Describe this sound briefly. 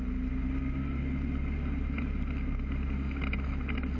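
Polaris ATV engine running while the quad is ridden, with a steady low engine note.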